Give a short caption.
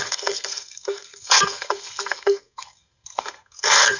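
Manual sugarcane bud-sett cutter chopping a cane stalk into single-bud pieces.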